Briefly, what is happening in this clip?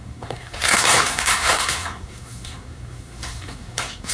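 Paper pages of a hardcover picture book rustling and crinkling as they are handled and turned, in two spells.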